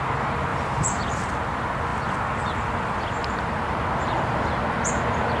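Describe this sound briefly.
Metro Trains Melbourne electric suburban train approaching along the line, a steady running rumble that grows louder as it nears. A few short high bird chirps sound now and then over it.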